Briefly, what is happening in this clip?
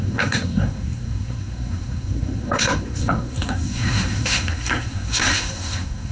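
Flat screwdriver clicking and scraping against the plastic stock clutch pedal while prying its rubber piece out: scattered light clicks.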